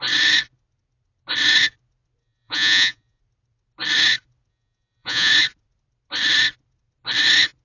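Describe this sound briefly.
Barn owl giving a long series of rasping hiss calls.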